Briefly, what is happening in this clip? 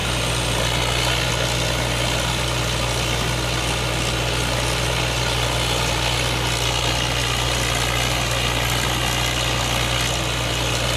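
Tracked rice combine harvester running steadily while harvesting: a constant low engine hum under the dense, even noise of its threshing works as straw is thrown out the back.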